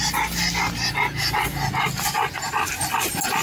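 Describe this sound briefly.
American bully dog panting fast and hard in a steady, even rhythm.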